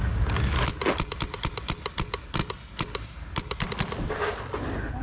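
Paintball markers firing: a rapid, uneven string of about fifteen sharp shots over some three seconds, starting about half a second in.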